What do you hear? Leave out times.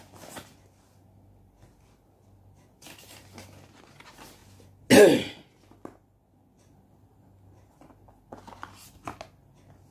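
Apple Watch cardboard and paper packaging being handled: the band sleeve and paper insert rustling and crinkling in short bursts.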